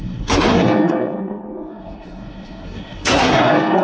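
Two shots from an AR-15-style rifle, about three seconds apart, each ringing off for about a second in the reverberant indoor range.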